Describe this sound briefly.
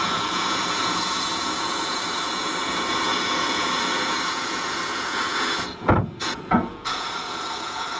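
Pistol-grip abrasive blast gun in a sandblasting cabinet, a steady loud hiss of air and grit as it strips paint from pressed-steel toy truck parts.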